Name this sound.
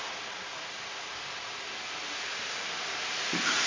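percussion ensemble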